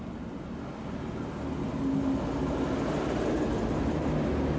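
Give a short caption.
V/Line VLocity diesel multiple-unit train running into a station platform.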